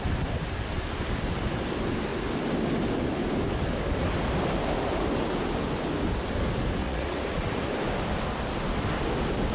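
Ocean surf breaking and washing among rocks, with wind buffeting the microphone in a low, fluttering rumble. The wash swells a little in the middle.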